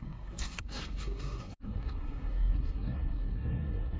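Steady low rumble of a Subaru car's road and engine noise heard from inside the cabin while driving, with a few clicks and rustles in the first couple of seconds. The sound drops out for an instant a little under two seconds in, then the rumble comes back louder.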